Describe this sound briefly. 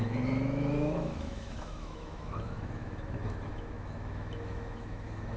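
Motorcycle engine under way.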